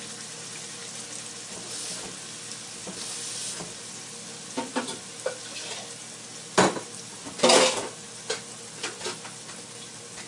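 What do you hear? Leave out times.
Ground onion-and-tomato paste frying in hot oil over chickpeas in a non-stick pan.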